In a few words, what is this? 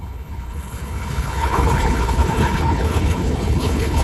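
freight train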